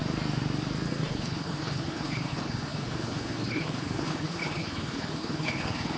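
A dense swarm of giant honeybees buzzing, a steady low hum, with a few short bird chirps over it.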